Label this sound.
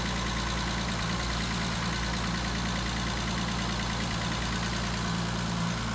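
car engine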